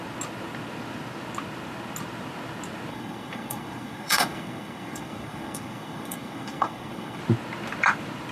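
Scattered clicks of a computer mouse and keyboard in a near-silent room, the loudest a quick double click about four seconds in, with two more single clicks near the end.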